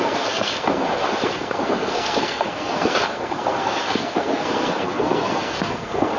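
Water splashing and sloshing, with many small crackles, swelling about once a second.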